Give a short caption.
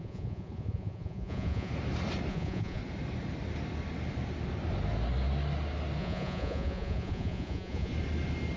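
Steady, even rumble of a jet airliner's cabin in flight.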